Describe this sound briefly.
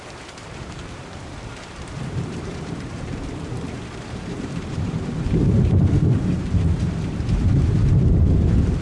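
Thunderstorm.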